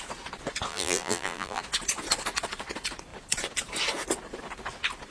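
Close-miked wet chewing and lip smacking: a continuous stream of soft clicks and squelches as a mouthful of soft braised large intestine is chewed.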